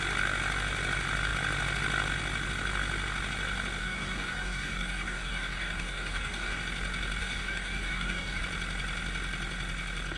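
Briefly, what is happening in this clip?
A biplane's piston engine idling steadily on the ground, with a steady hiss from the propeller and wind over it.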